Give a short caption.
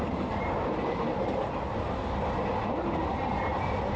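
Aoimori Railway electric train running along the line, heard from inside the passenger car: a steady, unbroken noise of wheels on rails and the running train.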